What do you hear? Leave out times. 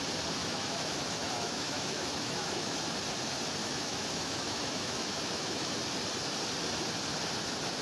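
Small waterfall pouring into a rock pool: a steady, unbroken rush of falling and splashing water.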